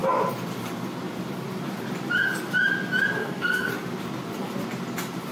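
Dogs at play: two sharp barks in quick succession at the start, then four short, high whining notes about two seconds in.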